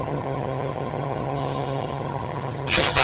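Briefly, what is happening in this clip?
Fire department tanker truck's diesel engine running steadily.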